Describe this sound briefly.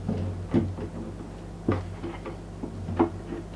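About five light, scattered knocks and clicks as hands handle and check the screws of a plastic 4WD snorkel body.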